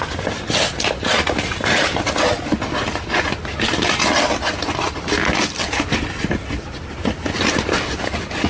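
Packaging being handled off to one side: irregular crinkling and rustling with sharp little clicks, the loudest a little after halfway.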